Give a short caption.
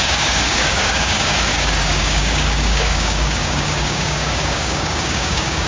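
Steady background rumble and hiss, with a low hum.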